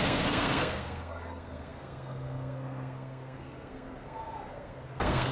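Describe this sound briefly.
Busy street sounds.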